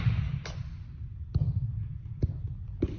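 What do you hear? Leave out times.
Volleyballs being struck and bouncing on a hard gym court: a series of separate sharp slaps and thuds, each ringing out in the large hall.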